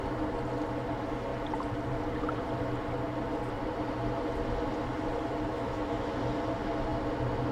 Latvia, Jurmala, in a pipe found in sea
some pipe in sea and I could not resist a desire to put microphones inside
Jūrmala, Latvia, 15 August 2012